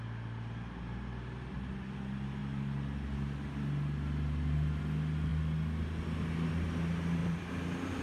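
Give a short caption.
Class 221 Super Voyager diesel-electric unit's underfloor diesel engines idling.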